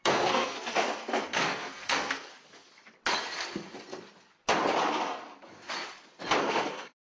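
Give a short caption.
A sledgehammer smashing a desk computer: four heavy crashing blows with smaller knocks and clatter between them, each dying away before the next, stopping abruptly.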